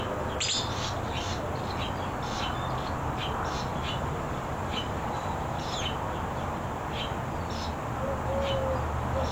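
Barn swallows chirping faintly: a string of short, high chirps, a few a second, with a louder one about half a second in.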